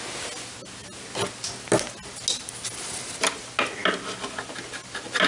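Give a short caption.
Irregular metallic clicks and clinks from a Webster-Chicago 346 record changer's trip and pickup-arm lift mechanism as its parts are moved by hand.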